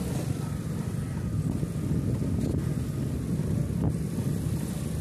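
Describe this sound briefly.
Motorcycle engine running steadily on the move.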